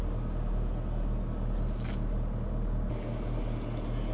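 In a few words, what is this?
skid steer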